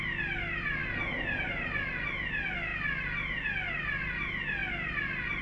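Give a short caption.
Ferry vehicle-deck warning alarm sounding as the bow doors open and the ramp lowers: a falling tone repeated over and over without a break, over the steady low hum of the ship's machinery.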